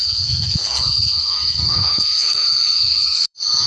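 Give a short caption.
Night insects calling in a steady high-pitched chorus, over low irregular rumbling and thumps.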